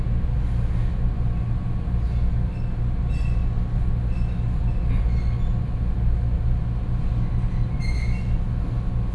Dadu District, Taichung City - Local Express
from Changhua Station to Chenggong Station, Binaural recordings, Sony PCM D50+ Soundman OKM II
Taichung City, Taiwan